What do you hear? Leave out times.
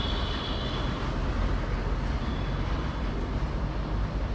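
Steady low rumble of passing vehicles in a town street.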